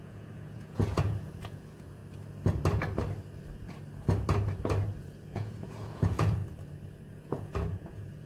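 Wooden spoon stirring mulberry preserve in a metal pot, with repeated knocks and scrapes against the pot's side and base, in clusters from about a second in until near the end, over a low steady hum.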